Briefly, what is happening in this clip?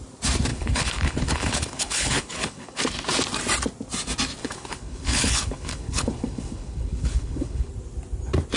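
A beehive being closed up by hand: scraping and rustling as the plastic cover sheet and the hive lid are pushed and shifted into place.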